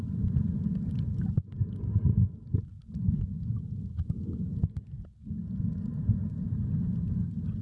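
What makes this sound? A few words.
underwater water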